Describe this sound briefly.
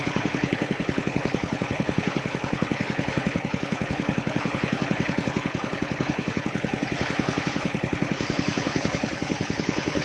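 Large engine-driven circular saw running steadily while its blade rips sengon (albasia) planks lengthwise, the engine hum and the cutting noise going on without a break.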